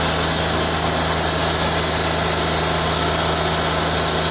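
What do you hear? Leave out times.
Wood-Mizer LT40 portable band sawmill running steadily, its diesel engine driving the band blade along the log in a cut.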